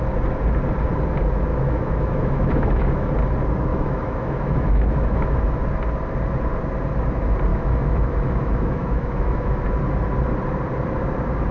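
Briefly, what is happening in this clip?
Steady engine and tyre noise heard from inside a moving vehicle, with a faint engine hum slowly drifting in pitch.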